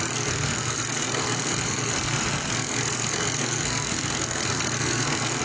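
Twin-tub washing machine spin dryer motor, a capacitor-run motor, running without load on a test bench: a steady hum with a slight regular pulsing.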